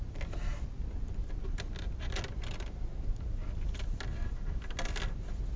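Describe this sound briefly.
Short, scratchy crinkles of thin plastic backing film being peeled off adhesive strips on a phone's front frame with a tool, with the frame being handled, over a steady low hum.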